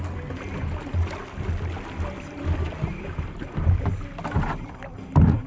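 Nylon gill net being hauled by hand into a wooden boat: the mesh rustling and water splashing around the hull, with small knocks against the boat. A single sharp knock on the boat near the end is the loudest sound.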